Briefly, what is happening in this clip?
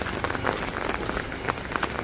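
Steady rain falling, with many small drop ticks throughout.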